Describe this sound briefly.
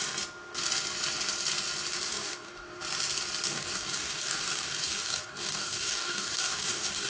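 Stick (MMA) welding arc from a Wintech mini MIG/stick inverter welder, burning a larger electrode at raised amperage on thick steel plate.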